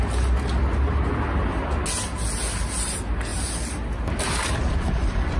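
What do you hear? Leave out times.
Gloved hands rubbing and brushing loose potting soil off a plant pot, a run of scratchy swishes over a steady low rumble.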